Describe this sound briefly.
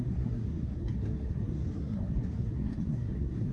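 Steady low cabin rumble of an Airbus A330-343's Rolls-Royce Trent 700 engines and airflow, heard from inside the passenger cabin during landing.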